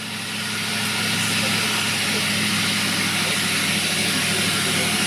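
Narrow-gauge diesel locomotive engine running steadily, with a steady hiss over it, fading in over the first second.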